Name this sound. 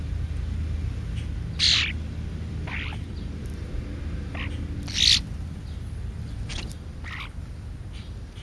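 bird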